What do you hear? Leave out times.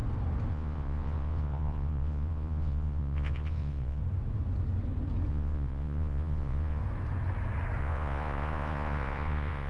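Road traffic heard from a moving bicycle: a steady low rumble of wind on the microphone, with several vehicles passing, each a swell of tyre and engine noise that rises and fades.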